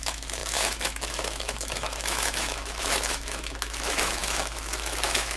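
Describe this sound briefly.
Plastic packaging crinkling and rustling as a bundle of small bags of diamond-painting drills is handled in its outer plastic wrap. The crinkling is continuous.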